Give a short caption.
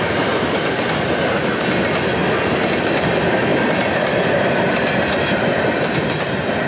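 A long string of covered grain hopper cars rolling past: the steady loud rumble of steel wheels on rail, with clicking as the wheels cross rail joints.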